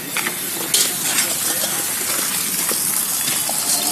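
Steady hissing background noise with scattered crackles and clicks, and one sharp click about a second in.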